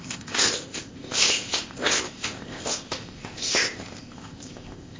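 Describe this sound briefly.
Cardboard parcel and plastic wrapping being handled and torn open.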